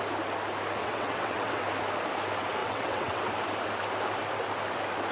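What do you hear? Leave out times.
Shallow river water running over rocks, a steady rush of water.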